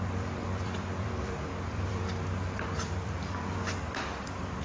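Kitchen knife cutting boneless chicken breast on a plastic cutting board: a few sharp taps of the blade striking the board, the two loudest near the middle and about a second later, over a steady low hum.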